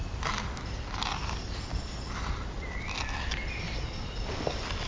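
Knife point scraping and scooping wood out of a bow drill hearth board, cutting the small starting divot that the drill will sit in; a few faint, short scrapes.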